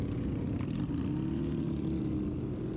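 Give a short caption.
Suzuki SV650's V-twin engine running under way at a steady cruise.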